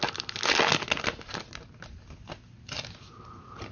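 Foil wrapper of an Upper Deck hockey card pack crinkling and tearing open, loudest in the first second and a half. Fainter rustles and small clicks follow as the cards are slid out of the pack.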